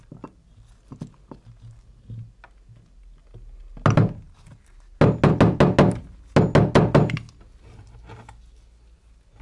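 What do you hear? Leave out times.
Rusty metal meat grinder parts knocking and clattering against a plastic tub.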